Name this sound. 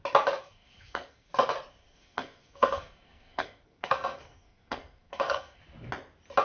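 ping pong ball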